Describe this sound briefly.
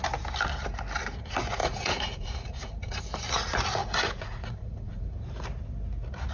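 A perfume box being opened and its contents handled: sharp clicks and taps of the bottle and packaging.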